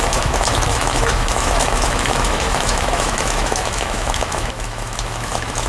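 Steady rain falling, a continuous hiss dotted with many small drop ticks over a low rumble.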